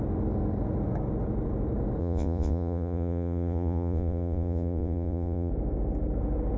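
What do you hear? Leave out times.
A small engine on the bowfishing boat running steadily at an unchanging speed, with a few sharp clicks now and then.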